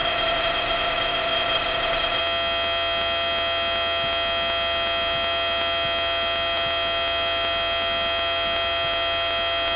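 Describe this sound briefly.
Steady electrical hum with a thin high-pitched whine, an unchanging set of tones with no crash impact heard.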